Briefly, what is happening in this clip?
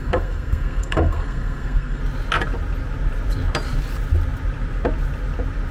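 Scattered clicks and light knocks of a screwdriver and small metal parts being handled as a bed linear actuator's electric motor is taken apart by hand, over a steady low hum.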